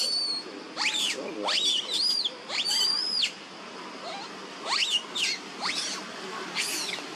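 Young macaque squealing in a rapid series of short, high calls, each rising and falling sharply, with a few longer arching squeals early on and a brief pause in the middle.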